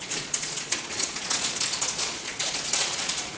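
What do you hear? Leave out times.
Clear plastic packet of sugar rustling and crinkling in the hands as a measuring spoon is dipped into it.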